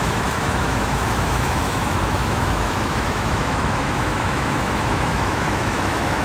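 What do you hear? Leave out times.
Steady hiss of freeway traffic on rain-soaked pavement: tyres of passing cars and trucks spraying water, broken by several brief dropouts.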